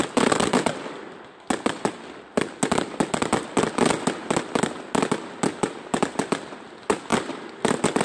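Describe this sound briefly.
Aerial fireworks bursting in a dense, rapid barrage of bangs and crackles.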